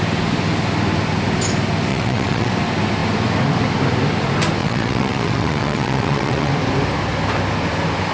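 Steady low engine rumble, unbroken for the whole stretch.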